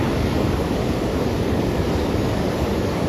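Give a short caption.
Ocean surf breaking and washing up a sandy beach: a continuous wash of water.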